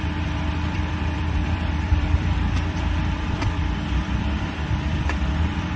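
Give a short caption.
A steady engine hum runs throughout, with a few sharp knocks of a machete striking a green coconut as it is trimmed.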